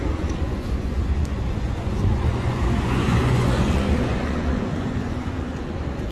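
Street traffic: a pickup truck drives past close by, its tyre and engine noise swelling to a peak about three and a half seconds in and then fading, over a steady low rumble of traffic.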